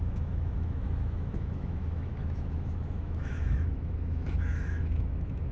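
A crow cawing twice, two harsh calls about a second apart, over a steady low rumble.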